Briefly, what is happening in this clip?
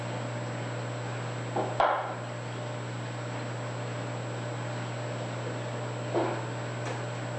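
Steady low hum of running aquarium pumps and equipment, with a few short knocks and clicks.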